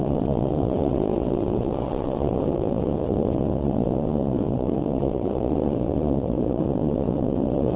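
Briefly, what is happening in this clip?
Wind from the airflow of a hang glider in flight buffeting the microphone of a camera mounted on its wing: a loud, steady rushing rumble.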